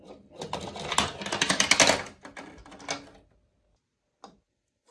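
A glass marble rattles through a plastic marble run in a fast run of clicks and clacks that builds up for about two seconds. It is followed by a louder single clack and, a little later, a lone click as marbles settle in the plastic catcher at the end of the run.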